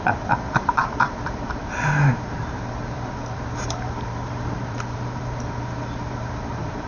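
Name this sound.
laughter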